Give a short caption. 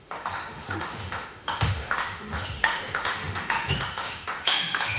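Table tennis rally: the ball ticking sharply off the bats and the table in quick alternation.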